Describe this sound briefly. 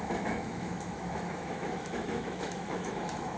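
Jakarta MRT electric train running at speed between stations, heard inside the passenger car: a steady rumble of wheels on rail with a low hum.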